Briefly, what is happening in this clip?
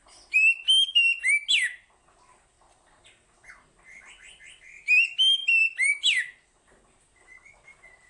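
Female Oriental magpie-robin calling.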